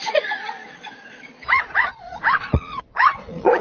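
Dog yipping: a quick run of short, high yelps, several a second, starting about one and a half seconds in, with a dull thump among them.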